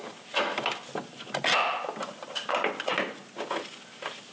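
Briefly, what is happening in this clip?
A steel leaf-spring shackle and its bolts clinking and knocking against the frame hanger as they are fitted by hand. A few faint clicks.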